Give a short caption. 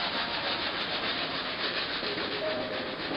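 A hand rubbing and scraping across the surface of a painted canvas in quick, repeated strokes: an artist rubbing out marks on a dark painting.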